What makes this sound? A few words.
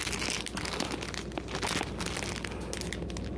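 plastic bag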